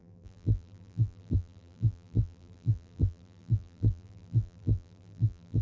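Human heartbeat: low lub-dub thumps in pairs, about seventy beats a minute. It starts about half a second in over a faint hiss.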